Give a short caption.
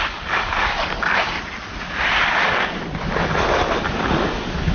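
Skis hissing and scraping over packed snow in repeated surges as the skier turns downhill, with wind buffeting the microphone.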